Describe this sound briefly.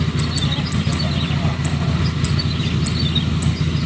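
Steady low drone of a rice combine harvester's engine working in the field.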